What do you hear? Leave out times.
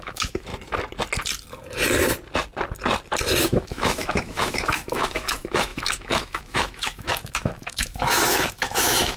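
Close-miked mukbang eating: a man chewing mouthfuls of crayfish rice, with a rapid run of wet mouth clicks and several longer, louder bursts of noise between short pauses.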